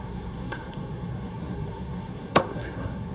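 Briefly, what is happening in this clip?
Metal spoon clinking against the inside of an opened tin can as it digs down through baked beans in sauce.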